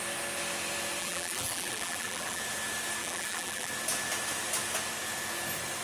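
Arburg Allrounder 270 S injection moulding machine running: a steady mechanical hum with a thin high whine, and a few sharp clicks about three and a half to four and a half seconds in.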